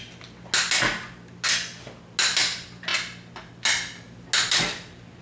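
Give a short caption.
Click-type torque wrench clicking again and again as the VW Type 1 crankcase nuts are re-checked at torque.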